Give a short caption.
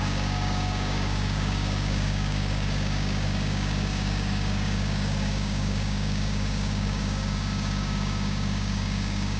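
Small Kubota tractor's diesel engine running steadily under load as it pulls a two-bottom plow through the soil, fading slowly as it moves off.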